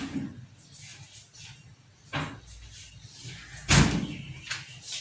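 A few scattered knocks of kitchenware being handled and set down on a counter, the loudest about four seconds in.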